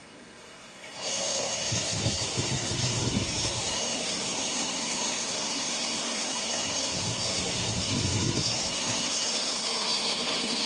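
Bevel-gear mixer grinder, driven by a single-phase induction motor through a belt pulley, switching on about a second in and then running steadily with a high whine. A lower noise swells twice while it runs.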